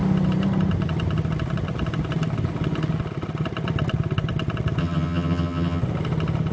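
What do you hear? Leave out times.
Quad bike (ATV) engine running and being revved.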